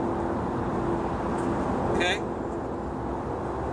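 Steady outdoor background rumble with a faint constant hum running underneath.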